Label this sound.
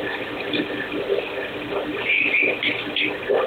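room tone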